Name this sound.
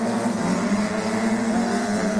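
motorcycle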